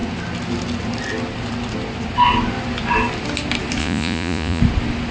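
Light rustling and tapping of a paper-and-plastic bag as powder is shaken out of it over a succulent's roots. A few short, high chirps sound over it, the loudest about two and a half seconds in.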